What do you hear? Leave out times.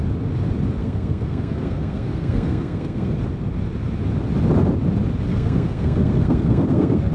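Wind rushing and buffeting over a helmet-mounted microphone while riding a scooter at road speed.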